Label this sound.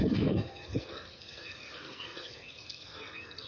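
ambience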